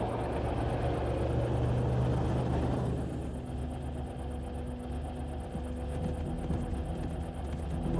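Cars driving on a dirt road: a steady engine rumble with road and tyre noise that eases after about three seconds into a quieter, steadier hum.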